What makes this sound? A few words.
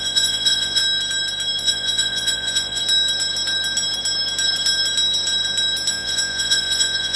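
altar bell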